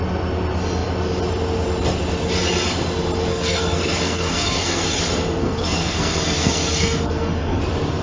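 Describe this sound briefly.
Express train running, heard from an open coach window just behind its WDP4D diesel-electric locomotive: the engine drones steadily throughout.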